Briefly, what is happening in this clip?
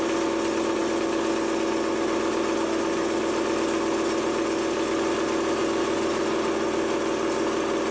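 Small electric candyfloss machine running, its motor spinning the heated sugar head with a steady hum as it spins out candyfloss.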